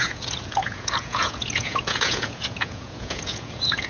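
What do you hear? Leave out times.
Water splashing and pouring in a stone basin: a few light drips and plinks.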